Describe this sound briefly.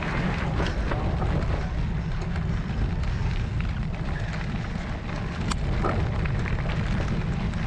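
Wind buffeting the microphone while riding a bicycle: a steady, heavy low rumble, with a few sharp clicks and rattles from the bike.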